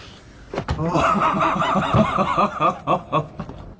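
A person laughing: a quick run of ha-ha sounds starting about a second in and lasting about two and a half seconds, with a few sharp clicks near the end.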